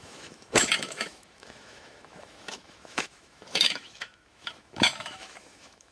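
Tent poles of a Dutch army tent clattering and clinking as the packed tent is set down and unpacked on forest ground. A loud clatter comes about half a second in, then a scattering of sharper clinks.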